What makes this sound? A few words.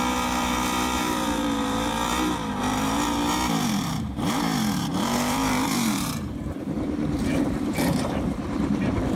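motorcycle engine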